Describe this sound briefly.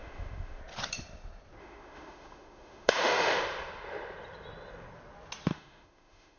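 20-bore shotgun and other guns firing at driven pheasants.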